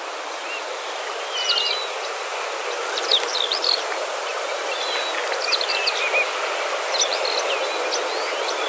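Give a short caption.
Field recording of birdsong.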